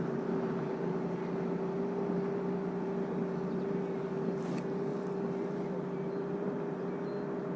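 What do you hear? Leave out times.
Small boat's outboard motor running steadily on the river, a constant hum that holds one pitch throughout.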